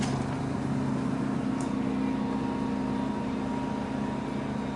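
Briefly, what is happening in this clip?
Steady low mechanical hum of running machinery.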